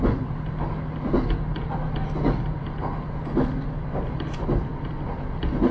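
Inside a KiHa 54 diesel railcar running at speed: a steady low diesel drone, with the wheels clacking over rail joints about once a second.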